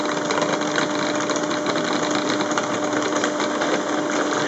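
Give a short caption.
1963 Fleischmann start-set model train running on its track: a steady electric motor hum under the fine clatter of metal wheels and couplers.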